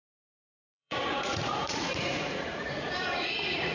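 Silence for about a second, then indoor volleyball match sound in a gymnasium: voices of players and spectators calling out, with several sharp smacks of the ball being hit.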